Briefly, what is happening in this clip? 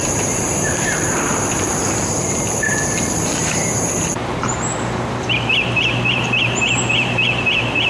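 Tropical forest birds calling.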